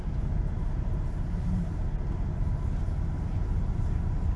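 Steady low rumble of a car driving along the road.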